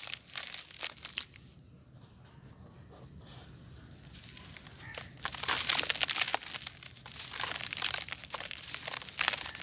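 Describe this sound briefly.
Handfuls of dry, gritty grey sand and dust crumbled and poured through fingers into a plastic basket: a dense, fine crackling of grains.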